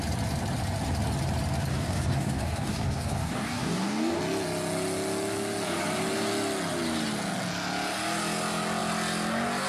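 Drag-race car engines at full throttle. A loud, rough engine rumble for about four seconds, then an engine note that climbs in pitch, drops and climbs again twice as a car accelerates hard through its gears, cutting off near the end.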